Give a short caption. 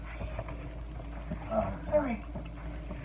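Short bursts of low, unclear voices amid rustling and knocking handling noise close to the microphone as the filming phone is picked up and moved, over a steady low hum.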